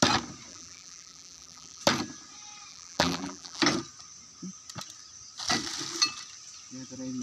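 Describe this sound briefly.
A large knife chopping through chicken pieces on a wooden board.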